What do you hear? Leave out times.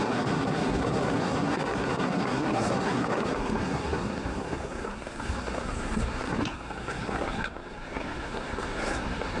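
A pot of chicken boiling hard with dense bubbling.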